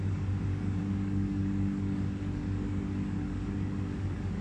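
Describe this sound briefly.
Steady low electrical hum of aquarium pumps and filtration over a soft hiss.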